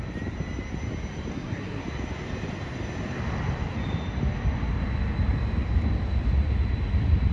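Tram running along its track, with a faint rising motor whine in the first half, under a low rumble that grows steadily louder toward the end.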